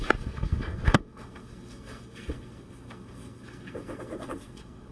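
Loud rumbling bumps and knocks for about a second, ending in a sharp knock, then quiet room tone with a steady low hum and a little faint shuffling.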